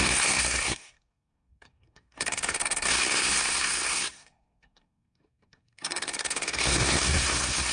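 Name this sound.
impact wrench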